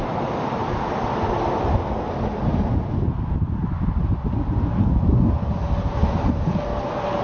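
Semi tractor-trailers passing on a highway at speed: a steady rush of tyre and diesel engine noise, with a faint whine that falls slightly in pitch near the end as a truck goes by close.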